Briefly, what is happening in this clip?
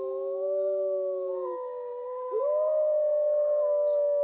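Gray wolves howling in chorus.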